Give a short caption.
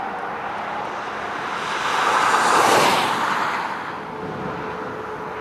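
Distant jet airliner engines rumbling with a faint steady whine over constant noise from the strong wind.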